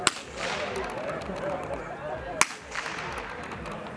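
Two blank-pistol shots a little over two seconds apart, each a sharp crack with a brief echo: the gunfire test fired while a dog heels off-lead in IPO obedience.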